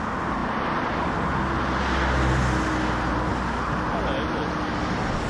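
Road traffic passing close by: a car's engine and tyre noise swell to their loudest about two seconds in, then ease off.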